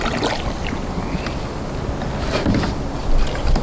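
Kayak and fishing-gear handling noise: a low rumble with a few scattered knocks and clicks, the loudest a thump about three and a half seconds in, followed by a sharp click.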